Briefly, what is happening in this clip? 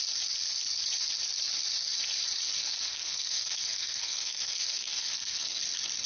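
Jet fountain firework burning.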